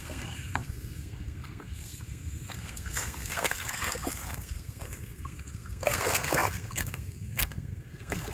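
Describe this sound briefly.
Shallow muddy water splashing and sloshing in a few short bursts as hands move through it, over a steady low wind rumble on the microphone.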